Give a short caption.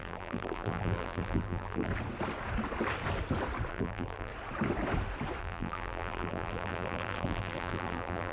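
Fast, muddy creek water rushing and splashing around a kayak's bow as it runs riffles at high water, with wind buffeting the microphone.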